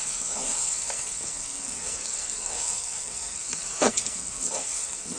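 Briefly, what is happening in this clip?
Flat metal spatula scraping and stirring soya chunks in a thick masala in a metal kadai: a string of short scrapes.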